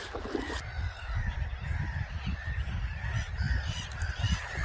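Birds calling over and over, many short calls in quick succession, over a steady low rumble.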